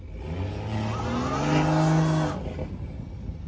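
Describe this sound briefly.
BMW 1 Series hatchback engine being revved while the car is held in traffic.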